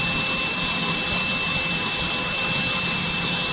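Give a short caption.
Cockpit noise of a single-engine high-wing training plane in flight.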